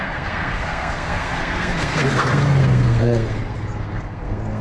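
Renault Clio rally car driving past at speed, its engine note stepping down in pitch about two seconds in and loudest about three seconds in.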